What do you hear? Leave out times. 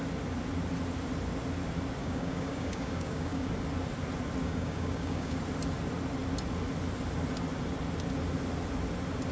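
Steady, loud low hum and drone of running machinery, unchanging throughout.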